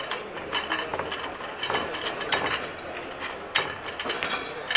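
Pool balls clacking and knocking against one another in irregular bursts of clicks as they are gathered and packed into a rack.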